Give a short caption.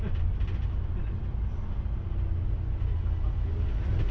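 Double-decker bus running, heard from the upper deck: a steady low engine and drivetrain drone with road noise.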